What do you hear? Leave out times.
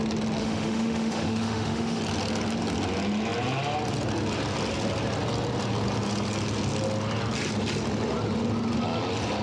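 A pack of pure stock and four-cylinder dirt-track race cars running laps together at moderate speed to pack in the wet track, a steady mix of engines with individual cars rising and falling in pitch as they pass.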